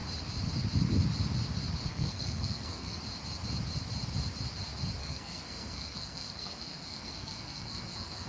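Insects chirring in a steady high-pitched drone, over a low uneven rumble that is loudest about a second in.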